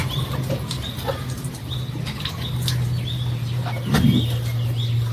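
Small birds chirping again and again over a steady low hum, with scattered clicks and a short low thump about three and a half seconds in.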